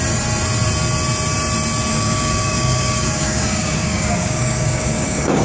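Small 180-size brushed DC motor spinning on a bench supply at around 5 volts, giving a steady whine whose pitch falls about two and a half to three and a half seconds in as the voltage is turned down. A short knock near the end.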